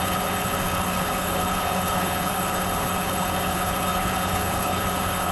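Steady electrical hum and hiss from the computer recording setup, with several fixed tones held throughout. No distinct handling clicks stand out.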